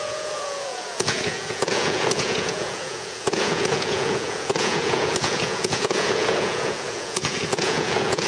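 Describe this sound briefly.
Fireworks display: dense, continuous crackling and banging of aerial shells.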